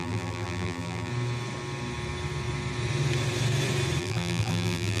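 Mini sewing machine's small electric motor running and driving the needle mechanism: a steady low hum with a fast flutter that grows louder in the second half. Two light mechanical clicks come near the end.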